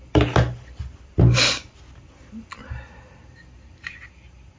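Handling noise from a vape box mod and its 18650 battery: two quick sharp knocks, then a louder short scuffing noise, with a few faint small clicks later.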